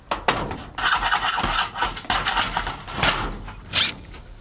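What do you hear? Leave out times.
Scattered knocks, clicks and rubbing of hands and tools on corrugated metal roofing and a metal ridge cap.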